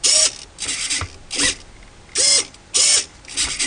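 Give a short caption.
Small hobby servos whirring in short bursts, one after another, as they turn an action figure's head and arms.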